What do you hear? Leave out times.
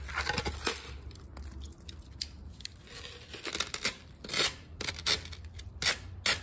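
Craft foam being scraped and shaped by hand: quick, irregular rasping strokes in runs with short pauses between them.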